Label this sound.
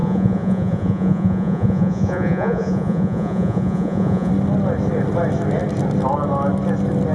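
drag car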